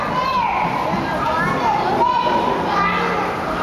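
Children's voices: several young voices talking and calling out at once.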